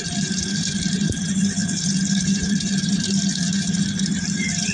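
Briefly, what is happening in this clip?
Steady low hum with an even hiss, typical of running reef-aquarium pumps and moving water.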